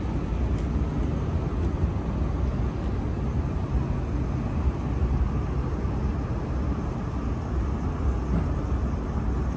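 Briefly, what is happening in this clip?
Steady outdoor city ambience: a constant low rumble with an even hiss above it, like distant traffic.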